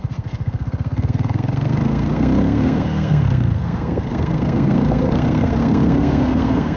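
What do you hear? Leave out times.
Motorcycle engine running while riding, its pitch rising and falling as it speeds up and slows, over wind and road noise.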